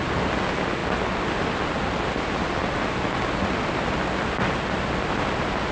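Steady hiss of an old film soundtrack, with two faint clicks, about half a second in and near the end.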